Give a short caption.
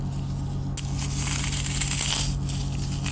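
Dry floral foam being crushed and crumbled between gloved fingers: a continuous fine crunching and crackling, with a few sharper snaps.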